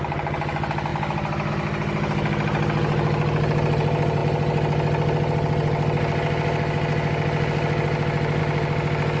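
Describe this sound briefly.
Yamakoyo ZS1100 16 hp single-cylinder diesel engine running steadily, with an even, rapid firing beat.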